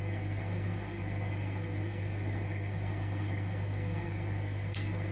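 Steady low hum and faint bubbling from the aquarium's air-driven filter, with one sharp click about five seconds in.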